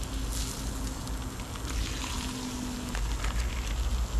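Tortillas sizzling in melted butter on a hot Blackstone flat-top griddle: a steady frying hiss over a low rumble.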